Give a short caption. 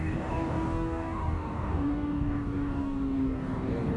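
2009 Kawasaki ZX-6R's inline-four engine heard from onboard while lapping a race track, its pitch rising and dropping through gear changes and throttle.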